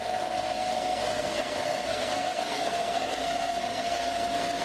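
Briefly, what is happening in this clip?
Small CNC lathe turning a steel axle under flood coolant: a steady high motor whine over the hiss of cutting and coolant spray.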